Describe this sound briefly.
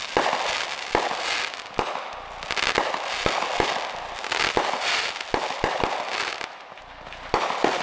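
New Year fireworks and firecrackers going off all around.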